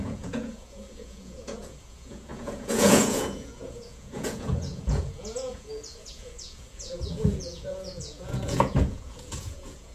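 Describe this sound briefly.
Kitchen utensils, pots and dishes being handled, making scattered knocks and clatter at an irregular pace.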